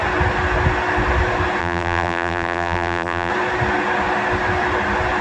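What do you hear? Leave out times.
A steady hum and hiss with one constant low tone running underneath, unchanging and with no distinct events.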